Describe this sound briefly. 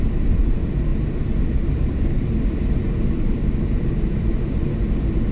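Cabin noise of a Boeing 737-800 taxiing, heard from a window seat by the wing: its CFM56 turbofan engines and the rolling airframe make a steady low rumble that swells briefly now and then.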